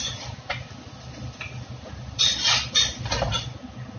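Metal spatula scraping and knocking against a wok as cooked food is scooped out onto a plate: one scrape near the start and a quick run of four in the second half.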